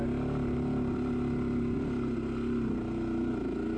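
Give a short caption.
Honda 400EX-type sport quad's single-cylinder four-stroke engine running at steady revs.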